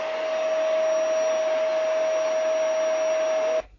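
A small electric appliance running: a steady whirring rush with a constant hum that cuts off suddenly about three and a half seconds in.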